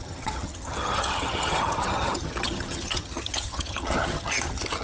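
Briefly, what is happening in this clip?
Biting and chewing of braised meat torn from a fan bone (shoulder blade), a steady run of short sharp mouth clicks and wet chewing with crunchy bites.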